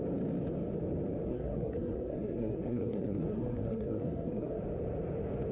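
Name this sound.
skateboard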